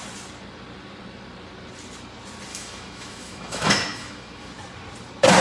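A microwave oven door shutting with one sharp, loud clack near the end, after a softer noise about three and a half seconds in; otherwise faint room tone.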